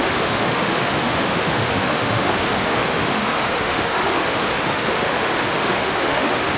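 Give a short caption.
A mountain stream running over rocks: a steady, even rush of water.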